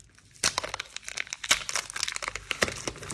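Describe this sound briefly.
Hands handling plastic slime containers and slime: irregular clicks, knocks and rustles as the cases are opened and emptied.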